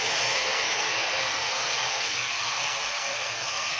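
Frozen peas and carrots sizzling in hot butter and oil in a steel pot: a steady hiss from the still-icy vegetables, easing slowly.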